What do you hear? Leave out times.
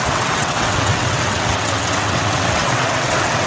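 Heavy rain falling steadily on a leafy crop field and wet soil, a dense, even hiss.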